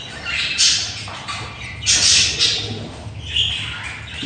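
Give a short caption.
Budgerigars chirping.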